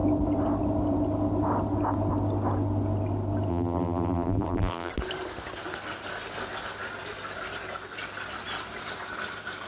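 Muffled underwater sound in a bathtub pond: a steady low hum with faint knocks, then sharp splashing clicks about four and a half seconds in as the camera breaks the surface. After that the hum gives way to a brighter, even hiss with water trickling.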